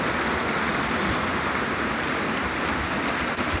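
Steady rain heard from inside a barn: an even hiss with scattered light ticks of drops.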